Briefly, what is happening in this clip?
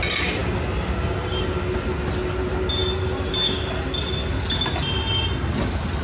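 Steady street traffic rumble, with a few sharp clinks of a steel ladle against steel plates and pots as dal is served.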